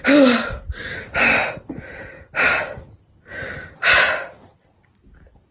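A voice taking about seven heavy, breathy gasps in a ragged run, then falling silent a little past the middle.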